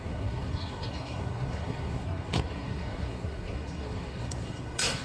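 Low, steady outdoor background with a few faint, high bird chirps. There is a single sharp click about two seconds in and a louder, short clack with a brief ring near the end.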